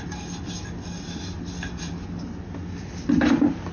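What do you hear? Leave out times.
Metal tools and fittings clinking, knocking and scraping at irregular intervals while an oil tank filter is being changed, over a steady low hum.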